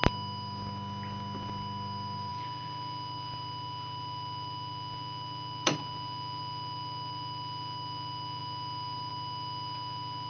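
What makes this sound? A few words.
test tone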